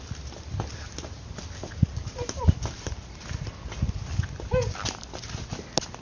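Footsteps on a dirt path, irregular soft knocks, with two short high-pitched baby vocalizations about halfway through and near the end.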